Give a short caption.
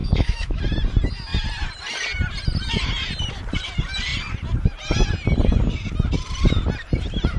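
A flock of gulls calling over one another, many short cries overlapping throughout, over a steady low rumble.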